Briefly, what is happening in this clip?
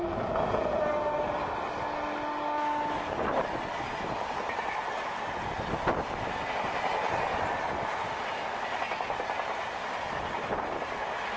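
Indian Railways WAP-7 electric locomotive sounding its two-tone horn.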